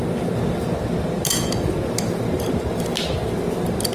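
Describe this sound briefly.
Sharp metal clicks and clinks of steel clutch parts and a snap ring being fitted by hand into a Turbo 400 transmission clutch drum.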